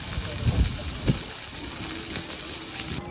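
Pork and fat sizzling and spattering on a very hot moo kratha grill pan: a steady crackling hiss with a couple of low knocks, which thins out suddenly near the end.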